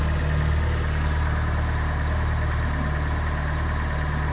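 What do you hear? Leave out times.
Fiat Punto 2's 1.2-litre eight-valve four-cylinder petrol engine (188A4000) idling.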